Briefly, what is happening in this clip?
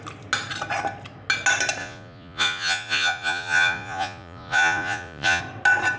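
A steel spoon scraping and knocking around the inside of a small steel saucepan as cooked milk and nuts are scraped out of it: a dozen or so ringing metal clinks at an uneven pace.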